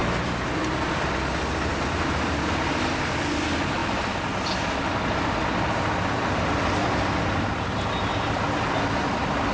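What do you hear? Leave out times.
Heavy highway traffic noise, steady throughout.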